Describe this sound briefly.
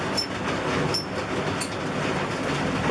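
A metal spoon clinking a few times against a glass jar as chopped toona leaves are spooned in, over a steady background noise.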